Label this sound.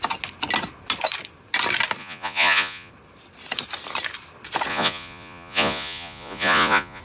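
stones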